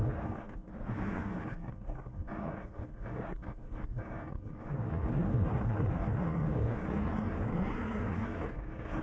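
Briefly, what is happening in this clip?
Loud wind buffeting the microphone on a moving motorcycle, broken by several short lulls.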